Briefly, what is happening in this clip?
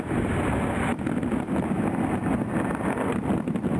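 Fireworks display going off, with scattered bursts heard under a steady, loud rushing noise.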